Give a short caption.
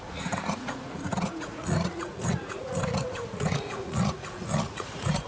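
Large tailor's shears cutting a long line through heavy dark fabric on a padded table.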